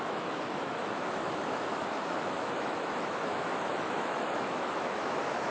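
Surf from a rough sea, breaking waves heard as a steady, even rush of noise.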